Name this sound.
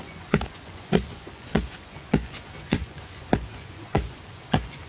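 hoe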